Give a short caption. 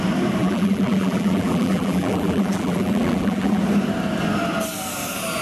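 Translohr rubber-tyred tram on Michelin tyres passing close by: a steady rolling hum of tyres and drive.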